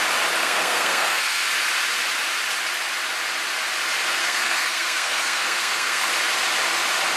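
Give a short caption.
Hailstorm downpour.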